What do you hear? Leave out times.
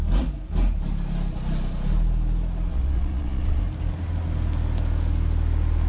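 1988 Ford F700 dump truck's engine running steadily as the truck pulls up.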